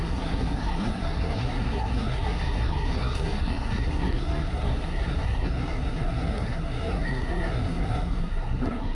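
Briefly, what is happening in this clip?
JR West 223 series 2000 electric train running at speed through a tunnel, heard from just behind the driver's cab: a loud, steady rumble of wheels on rail with faint steady tones above it.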